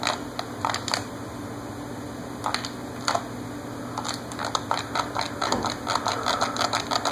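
Buttons on a handheld ceiling fan remote clicking: a few scattered presses at first, then rapid repeated presses over the last few seconds, pushed again and again because the fans are not taking the command. A steady low hum runs underneath.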